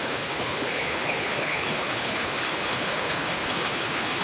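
Steady rushing hiss, even and unbroken, with a couple of faint high whistled tones over it.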